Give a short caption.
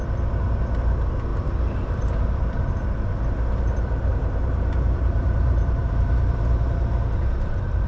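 Volvo semi truck's diesel engine running steadily as the truck drives, a deep drone with a steady hum above it.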